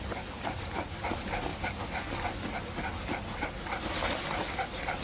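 Cheetah panting hard in a quick, even rhythm of short breaths: out of breath after sprinting down and killing its prey.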